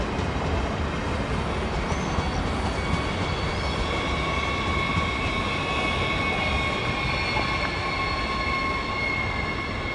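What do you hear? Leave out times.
A train running on the rails with a continuous low rumble.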